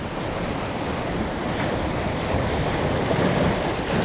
三貂角, New Taipei City - sound of the waves
Coastal, Sound of the waves
Zoom H6 MS mic+ Rode NT4